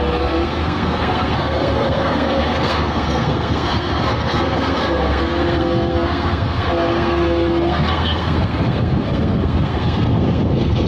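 Hitachi hydraulic excavator working as it loads fill soil into a dump truck: the diesel engine runs loud and steady under load, and a held whine comes and goes in stretches of a second or two as the hydraulics swing and tip the boom and bucket.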